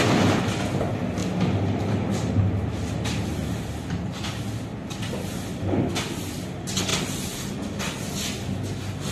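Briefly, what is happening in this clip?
Broom sweeping a tiled floor, with a few light knocks.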